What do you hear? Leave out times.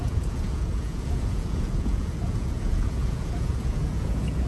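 Car driving through floodwater in heavy rain, heard from inside the cabin: a steady low rumble of tyres pushing through water, with rain on the car.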